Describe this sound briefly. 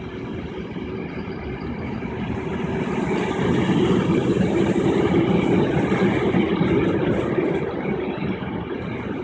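Container freight train rolling past.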